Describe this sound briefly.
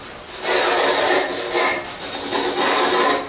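Pencil scratching on drawing paper in runs of quick sketching strokes.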